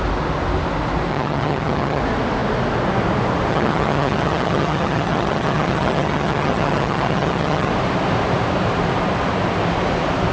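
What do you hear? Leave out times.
Steady rush of a large spring's outflow running fast over rocky rapids, an even, unbroken wash of water noise.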